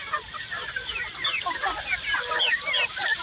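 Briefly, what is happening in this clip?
A flock of chickens clucking continuously, many short calls overlapping.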